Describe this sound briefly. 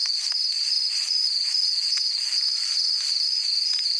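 Crickets chirping in a steady, high-pitched chorus.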